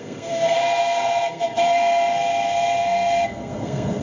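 Steam locomotive whistle blown twice as the train approaches: a short blast of about a second, then a longer, steady blast of nearly two seconds.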